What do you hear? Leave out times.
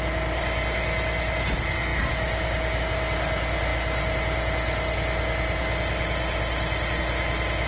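Skip-loader truck's diesel engine running steadily at idle while it drives the hydraulic arms, with a constant high whine over the low engine rumble.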